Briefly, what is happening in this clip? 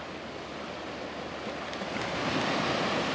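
Ocean surf.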